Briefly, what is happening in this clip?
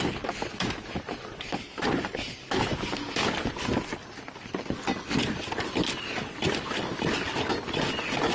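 Dead leaves being stripped from a banana plant.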